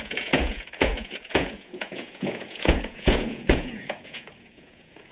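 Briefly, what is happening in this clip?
Things on an office desk being smashed and knocked about.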